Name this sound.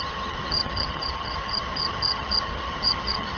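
train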